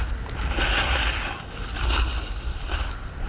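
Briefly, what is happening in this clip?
Wind rumbling on the microphone during a fast run down a groomed ski trail.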